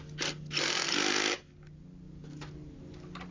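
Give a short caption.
Cordless drill run in two quick blips.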